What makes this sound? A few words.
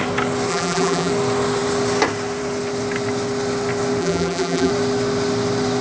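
coffee roaster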